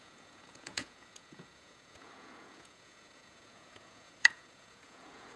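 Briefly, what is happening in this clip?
Handling noise from a handheld camera: soft rustles over a quiet room hush.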